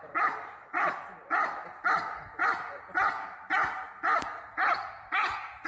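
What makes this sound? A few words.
dog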